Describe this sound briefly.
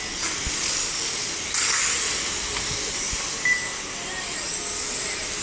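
Electric 1/12-scale on-road RC race cars running on the track: a steady high whine and hiss of their motors and tyres.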